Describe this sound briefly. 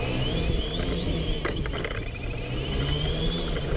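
DJI Flamewheel F450 quadcopter's motors and propellers whining loudly as it takes off and climbs, the pitch rising and falling with the throttle.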